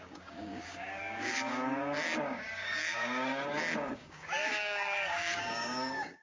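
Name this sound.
farm animals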